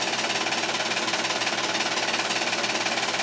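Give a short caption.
8mm film projector running with a steady mechanical whir.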